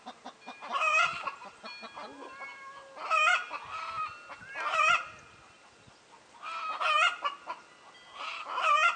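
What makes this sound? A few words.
chicken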